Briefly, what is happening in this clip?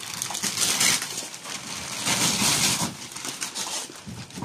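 Christmas wrapping paper being torn off a boxed present and crinkled, in irregular rustling spells.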